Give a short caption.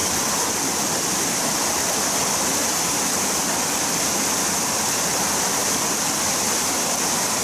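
Water pouring over a small sabo check dam and running through a rocky mountain stream: a steady rush with no break.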